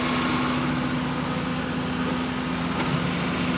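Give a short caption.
New Holland T7 tractor's diesel engine running steadily as it pulls a five-furrow plough, with small shifts in pitch.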